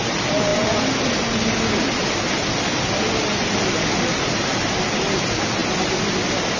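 Heavy rain falling steadily on a paved street, with streams of rainwater from roof drain spouts splashing onto the ground, making an even, loud hiss.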